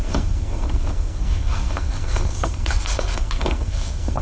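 Metal spoon stirring glue and water in a plastic container: scattered light clicks and taps of the spoon against the container, coming more often in the second half, over a steady low hum.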